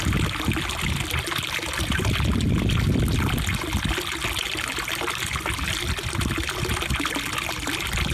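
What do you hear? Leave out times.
Steady trickle of water pouring into a koi pond.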